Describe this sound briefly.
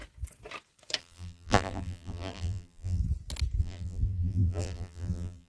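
Irregular sharp knocks and cracks of wood being handled and struck.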